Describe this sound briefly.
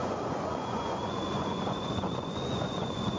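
Wind buffeting the microphone over rushing water from a patrol ship under way at sea.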